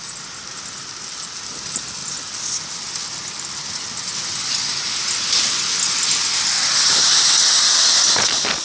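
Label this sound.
road noise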